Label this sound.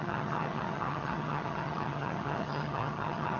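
model train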